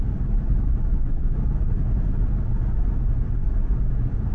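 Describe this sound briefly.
Car road noise: a steady low rumble of engine and tyres from inside the moving car as it drives through a rock tunnel.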